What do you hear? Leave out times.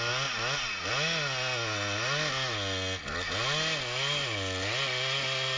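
Two-stroke gas chainsaw running at full throttle while cutting into an oak trunk.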